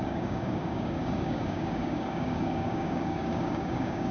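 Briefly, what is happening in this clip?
Fire engine's diesel engine idling steadily.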